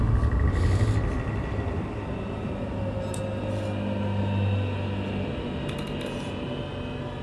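A low, steady rumbling drone with faint held tones above it and a few soft clicks.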